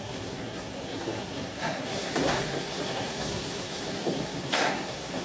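Tissue paper converting machinery of an automatic maxi roll production line running, a steady mechanical rumble and clatter, with a few short sharp noises about one and a half seconds in and again near the end.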